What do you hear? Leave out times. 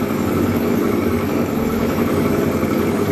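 Milling machine with a new motor and a lead-filled frame running steadily as a roughing end mill chews through steel bar stock under flood coolant. The cutting noise and motor tones stay even, with no pauses.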